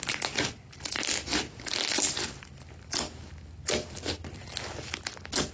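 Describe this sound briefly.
Hands squeezing and kneading a large mass of glossy slime, the trapped air popping and crackling in sharp, irregular snaps.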